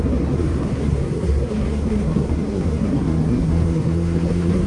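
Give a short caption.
Mercedes-Benz OM 906 LA inline-six diesel of a Mercedes-Benz O500U city bus, heard from inside the cabin near the rear-mounted engine, running under way with its pitch stepping up and down as it goes.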